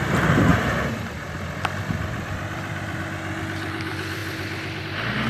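Diesel engine of heavy road-construction machinery running steadily at low speed, a constant hum with a held tone through the middle.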